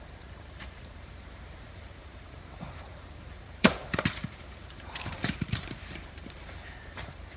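A single sharp strike into a firewood round at the chopping block about four seconds in, followed by a few quick knocks. A little over a second later comes a short run of lighter knocks and clatter as split wood pieces knock together.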